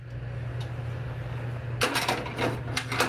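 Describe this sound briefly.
Kitchen food-preparation sounds: scattered clicks and clinks of utensils and dishes.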